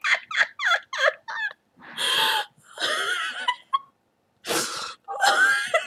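A woman laughing hard: a quick run of short giggling pulses, then longer wheezing, breathy laughs with short pauses between.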